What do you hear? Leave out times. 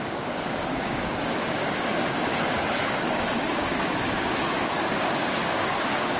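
Fast mountain stream rushing in white water, loud and steady, heard from close above while crossing it on a log footbridge.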